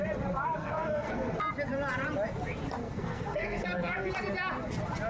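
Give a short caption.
A crowd of players and spectators talking and shouting over one another.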